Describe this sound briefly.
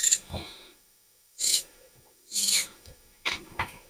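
A kitchen knife slicing through a raw peeled potato held in the hand.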